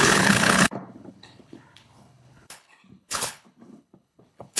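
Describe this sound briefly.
Pneumatic F50 brad nailer firing single shots into pine, a sharp click with each nail.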